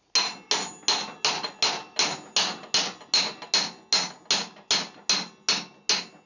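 Rapid, even hammer blows on a long metal drift, about three a second, each with a short metallic ring: the upper steering-head bearing cup of a scooter frame being driven out from below.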